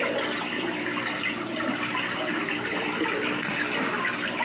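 Aquarium water trickling and bubbling steadily, with one sharp click about three and a half seconds in.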